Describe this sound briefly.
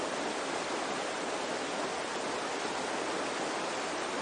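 A river rushing over rapids: a steady, even rush of water with no breaks or changes.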